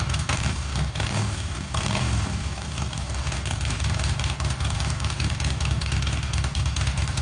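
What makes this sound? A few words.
motorcycle engine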